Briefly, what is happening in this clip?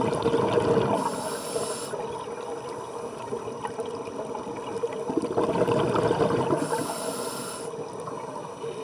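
Scuba diver breathing through a regulator underwater.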